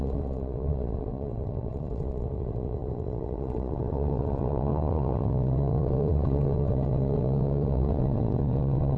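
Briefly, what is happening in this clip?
Yamaha XSR700 parallel-twin engine running as the bike rides off, heard from the bike with road and wind noise.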